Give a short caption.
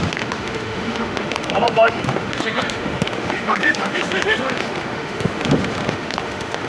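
Five-a-side football on artificial turf: players shouting and calling to each other across the pitch. Running footsteps and scattered sharp knocks of the ball being kicked come throughout.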